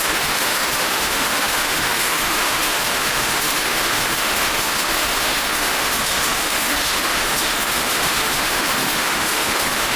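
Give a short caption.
Steady rain on a car's roof and windshield, heard from inside the cabin, an even hiss scattered with many small drop ticks.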